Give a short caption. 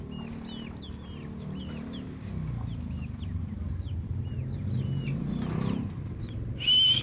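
Chicks peeping in quick succession among clucking chickens, over a steady low rumble.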